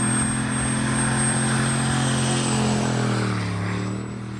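Turbocharged 8.1-litre big-block V8 running steadily under way, with a thin high whistle over the engine note. About three and a half seconds in, the revs fall and the sound gets quieter.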